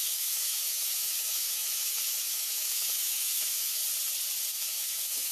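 Minced garlic and ginger paste sizzling in hot avocado oil in a stainless steel wok, a steady hiss. The hiss comes from the moisture in the garlic hitting the hot oil.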